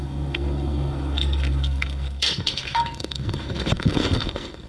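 A steady low hum that cuts off about halfway through, followed by sharp clicks, metallic clinks and two knocks, as of things being handled on a parked motorcycle.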